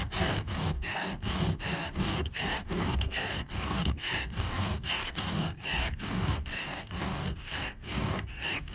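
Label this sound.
chainsaw file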